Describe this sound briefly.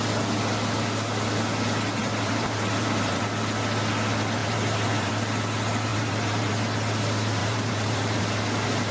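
Wirtgen W 2000 cold milling machine's diesel engine running steadily with a loud low drone while the machine mills the asphalt road surface.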